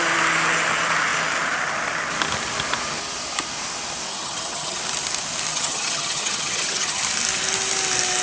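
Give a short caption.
N-gauge model electric trains running on the layout's track.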